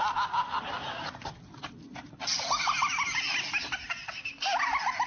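A person laughing in quick runs of short, high-pitched "ha" sounds, starting about halfway through and again near the end.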